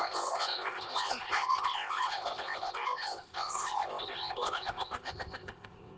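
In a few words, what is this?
bird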